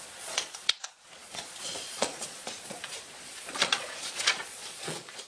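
Scattered short knocks, taps and rustles as children move about and handle a wooden play house and its door in a small room, with no clear speech. The sound cuts off suddenly near the end.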